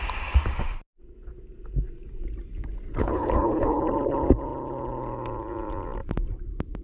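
Waterfall water rushing and gurgling. The hiss cuts off abruptly about half a second in, then lower, rumbling water continues with a knock and a few sharp clicks near the end.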